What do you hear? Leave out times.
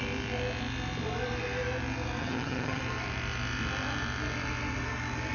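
Cordless pet grooming clipper running with a steady, faint buzz.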